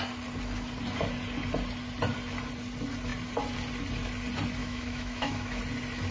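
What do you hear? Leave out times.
Potatoes and pancetta being stirred in a pot.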